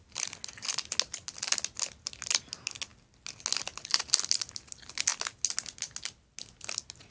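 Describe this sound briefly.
Plastic Shopkins blind-bag packet crinkling and crackling in irregular bursts with short pauses as it is pulled and bitten open, a packet that is hard to open.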